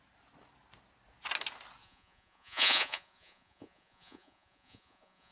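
Split-bamboo slats rustling and scraping as they are gathered up: two louder scrapes about a second and a half apart, the second the louder, then a few light knocks.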